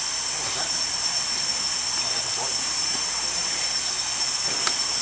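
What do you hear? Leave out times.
Steady high-pitched drone of insects, even and unbroken.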